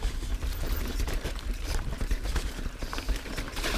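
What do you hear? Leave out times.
Mountain bike descending a dirt and rock trail, heard from a bike-mounted action camera.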